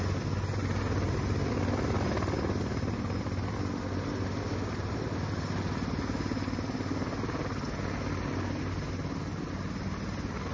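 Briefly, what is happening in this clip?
Mi-26T heavy-lift helicopter's twin turboshaft engines and eight-blade main rotor running at lifting power as it rises off the ground and hovers with a sling load. A loud, steady drone with a deep rotor hum underneath.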